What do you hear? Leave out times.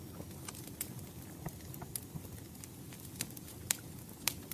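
Knife scoring the skin of a raw pork belly on a wooden cutting board: scattered sharp ticks and clicks, over a steady low hum.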